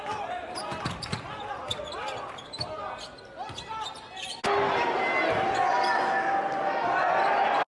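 Basketball game sound in a hall: a ball bouncing on the court with sharp knocks and squeaks. About halfway through, a louder swell of crowd noise comes in and cuts off suddenly just before the end.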